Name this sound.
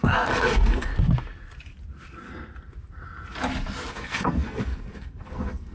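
drain pan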